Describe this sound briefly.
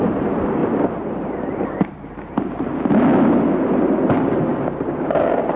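Aerial firework shells bursting overhead in a dense, near-continuous run of bangs, broken by a few brief lulls.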